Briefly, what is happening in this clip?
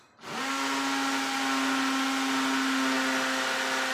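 Angle grinder cutting into concrete.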